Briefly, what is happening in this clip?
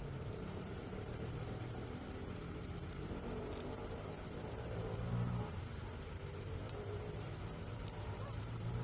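A cricket chirping: one steady high-pitched chirp repeated in a fast, even rhythm without a break.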